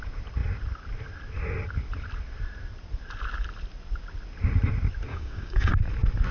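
Shallow sea water sloshing and splashing as a hooked fish is drawn in close on a fly line, with a few sharp knocks, the loudest about five and a half seconds in.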